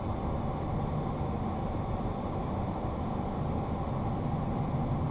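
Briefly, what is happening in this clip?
Steady rumble inside a Boeing 737-800 cockpit as the jet rolls out after landing and turns off the runway: its CFM56 engines and its wheels rolling over the pavement, with a few faint steady tones above the rumble.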